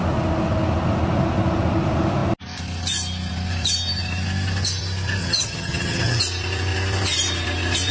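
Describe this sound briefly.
Claas self-propelled forage harvester chopping standing maize with a tractor and trailer running alongside: a loud, steady engine and machinery drone with a pitched whine.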